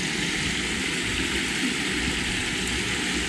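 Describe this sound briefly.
An aircraft passing overhead.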